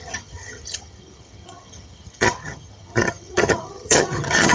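Scooter clamp being worked off the bars: irregular clicks and knocks of metal parts being handled. They are sparse at first and come thicker and louder over the last second or so.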